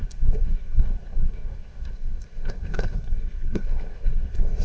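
Close rustling of towels and bedding with a low rumble and scattered soft clicks as a hand reaches in and lifts a young kitten.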